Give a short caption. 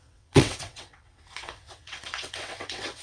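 Packaging being handled and unwrapped, crinkling and rustling in short sharp bursts.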